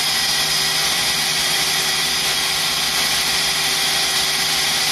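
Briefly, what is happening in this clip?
Countertop food processor motor running steadily at high speed, grinding chunks of raw cassava fed in by hand into a fine mash.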